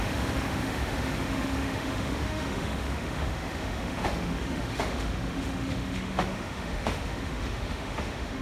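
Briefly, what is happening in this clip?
EF65 electric locomotive moving slowly past with a steady whirring hum from its blowers.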